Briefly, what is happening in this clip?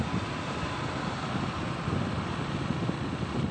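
Steady running and road noise of a moving vehicle, with wind rumbling on the microphone.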